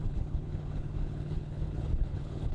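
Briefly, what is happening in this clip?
Ducati 1299 Panigale's L-twin engine running steadily at cruising speed, heard through a helmet-mounted camera's microphone with wind rumble.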